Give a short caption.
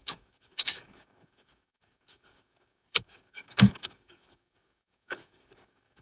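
Scattered, irregular clicks of a computer keyboard and mouse.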